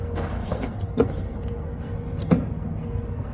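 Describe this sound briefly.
A few light knocks and clicks from metal hydraulic cylinder parts being handled at a bench vise.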